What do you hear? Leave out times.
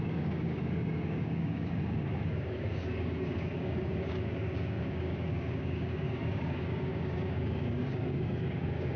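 Claas Arion 650 tractor's six-cylinder diesel engine droning steadily, heard from inside the cab while it rolls and compacts grass silage, its note shifting a little as the load changes.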